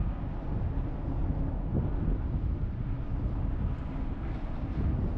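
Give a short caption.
Wind rumbling on the microphone: a steady, fluctuating low noise with no distinct events.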